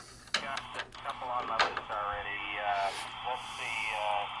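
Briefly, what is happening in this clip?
Single-sideband voice traffic on the 20-metre amateur band, received by an R-2322/G military HF receiver tuned to 14.300 MHz and played through a loudspeaker.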